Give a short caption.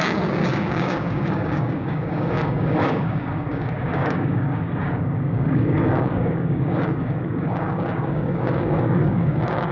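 Fighter jet flying overhead, its engine noise loud and continuous.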